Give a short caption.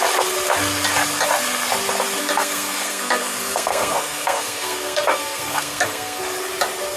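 Chopped pork belly and shrimp sizzling in oil in a metal pot, a steady frying hiss.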